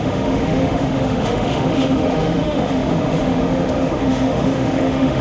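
Battered green chillies (mirchi bajji) deep-frying in a large iron kadai of bubbling oil, over a steady low rumble, with a few faint light clicks.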